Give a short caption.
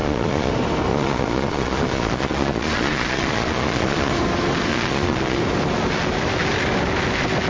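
Steady wind rush on the microphone at highway speed on a Kawasaki Ninja ZX-10R sportbike. Underneath it, the inline-four engine's note climbs slowly in pitch several times as the bike accelerates.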